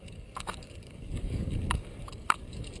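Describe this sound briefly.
Cyclocross bike ridden over bumpy grass: a rough rumble from the tyres and the wind on the microphone, with sharp clicks and rattles from the bike as it goes over bumps.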